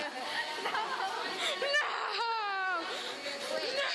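Young teenagers' voices: excited chattering and squealing, with one long high-pitched squeal a little past the middle.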